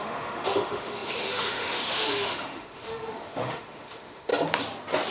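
A person eating a steamed momo close to the microphone: a long hiss at the mouth, then wet chewing and smacking clicks near the end.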